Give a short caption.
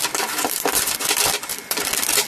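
Irregular clicks, taps and rattles as the Hasee Slikroad Q310N laptop's display assembly is handled and taken apart: hinges, brackets, the LCD panel and its back cover knocking and scraping on a wooden bench.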